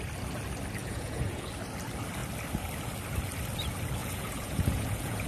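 Steady low rumble and hiss, with a few faint clicks.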